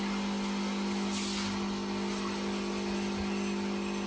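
De'Longhi espresso machine's pump humming steadily as it brews coffee into the cups, with two brief hisses about half a second and a second in.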